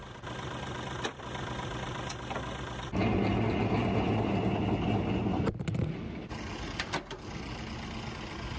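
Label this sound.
truck engine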